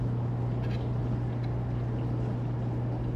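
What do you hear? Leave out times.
Tap water running steadily into a kitchen sink as dishes are washed by hand, with a steady low hum underneath and scattered short clinks of dishes.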